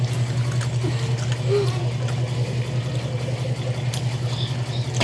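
A steady low machine hum, with a sharp click just after the start and another near the end.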